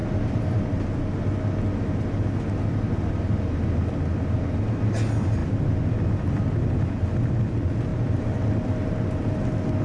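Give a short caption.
Steady cabin rumble inside a Boeing 787-9 rolling along the ground, with its engines at low taxi power, and a steady hum tone above the rumble.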